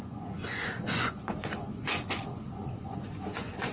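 A fine hair-dye brush sweeping built-up lint and dust off the metal needle-bar mechanism of an old sewing machine. It makes a handful of short, scratchy brushing strokes of bristles on metal, the strongest about a second in, with a few light clicks.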